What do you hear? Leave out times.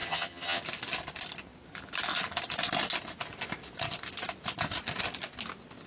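Hockey card pack's crimped plastic wrapper being torn open and the cards slid out: many quick crinkles and clicks.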